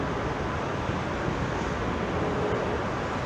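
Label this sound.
jet airliner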